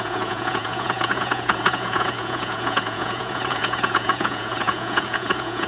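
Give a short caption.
Motor-driven Lego shredder running, its plastic gears and cutter rollers turning with a steady mechanical whir and dense irregular clicking and crackle as it shreds aluminium foil bits. It starts abruptly and cuts off abruptly.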